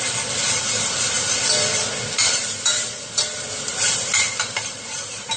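Ground spice paste sizzling as it sautés in a little oil while being stirred. The stirring utensil scrapes and knocks against the pan several times.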